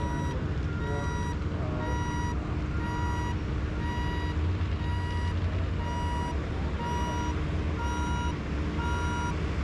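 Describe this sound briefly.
Heavy vehicle engines running steadily with a low rumble.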